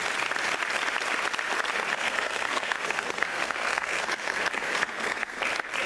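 Audience applauding: many people clapping together, steady and dense.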